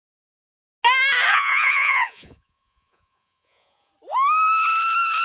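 A person screaming with excitement, twice: a high scream about a second in that lasts over a second, then a second long scream starting near the end.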